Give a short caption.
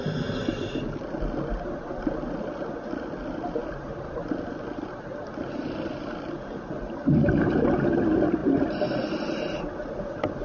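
Scuba regulator breathing underwater: three slow, rumbling exhalations of bubbles, with short hisses of inhalation through the regulator between them.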